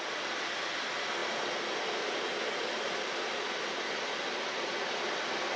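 Dyson Supersonic hair dryer running, a steady rush of hot air blown at close range onto a damp mat.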